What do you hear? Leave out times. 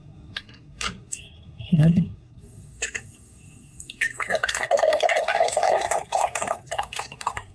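Ice cubes clinking in a glass with liquid splashing and dripping over them. A few scattered clinks and taps come first.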